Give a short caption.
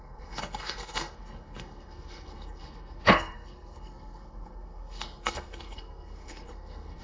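A tarot deck being shuffled by hand: scattered sharp card snaps and taps.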